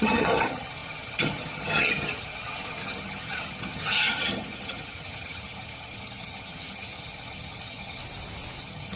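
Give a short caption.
Hot oil sizzling steadily as battered cauliflower pieces deep-fry in a kadai, with a steel slotted ladle clinking and scraping against the pan several times as the pieces are scooped out.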